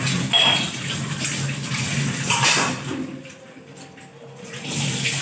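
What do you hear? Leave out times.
Tap water running into a kitchen sink while stainless-steel utensils are scrubbed and rinsed, with metal bowls and pots clattering against each other.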